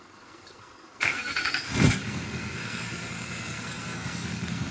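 Chevrolet Silverado's Duramax diesel engine cold-starting: a short crank about a second in, the engine catching with a loud burst near two seconds, then settling into a steady, rhythmic diesel idle.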